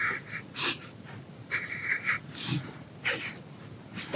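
Pencil scratching on watercolour paper in a series of short, faint strokes as small leaves are sketched in.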